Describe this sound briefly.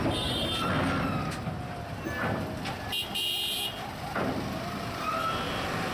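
Heavy trucks and motorcycles driving at a ferry ramp, engines running steadily.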